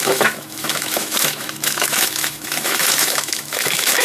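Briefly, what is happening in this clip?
Plastic mailer packaging crinkling and crackling as it is handled and pulled open.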